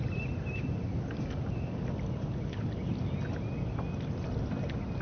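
Steady low rumble of water and wind around a bass boat on a lake, with a bird giving short, high whistled chirps again and again.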